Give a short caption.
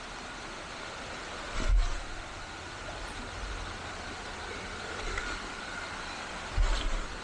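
Steady rush of a flowing stream, with a few low thumps from footsteps in sandals on rocky ground, about four of them.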